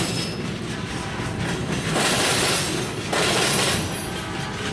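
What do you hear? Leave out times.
Freight train boxcars rolling past close by.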